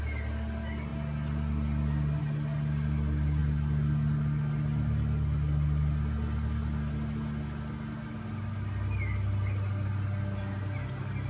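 Low, steady hum of aquarium equipment running, an air pump and filter driving a bubble curtain; the note shifts in pitch a few times, with a few faint high chirps near the start and near the end.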